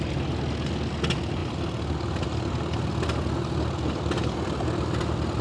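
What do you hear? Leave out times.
Large antique tractor engine running at a steady idle, loud and unchanging.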